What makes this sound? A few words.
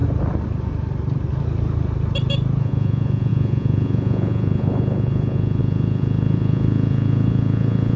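motorcycle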